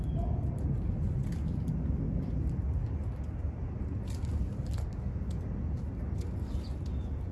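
Steady low outdoor rumble with a few faint, short bird chirps and several sharp clicks scattered through it.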